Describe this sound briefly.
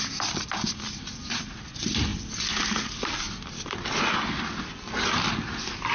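Soft, dry red dirt blocks crumbled and crushed by hand, with fine dirt pouring and hissing through the fingers in repeated gritty bursts. A few sharp cracks come as pieces snap.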